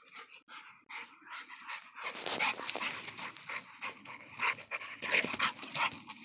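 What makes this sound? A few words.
dog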